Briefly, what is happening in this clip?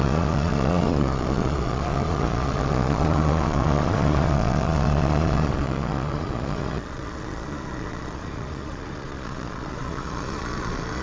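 KTM Duke 250's single-cylinder four-stroke engine running under way, the revs climbing and falling with the throttle.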